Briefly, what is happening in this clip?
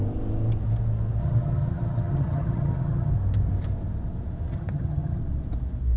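Mini Cooper's engine heard from inside the cabin.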